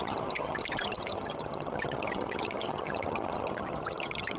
During the low tide, theres a lot of small streams, going to the sea. Very quiet ambiance on the Bois de Cise beach.